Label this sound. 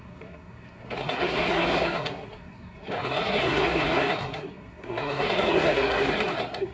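sewing machine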